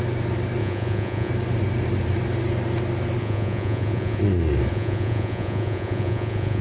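Mechanical watch ticking fast and evenly, over a steady low hum.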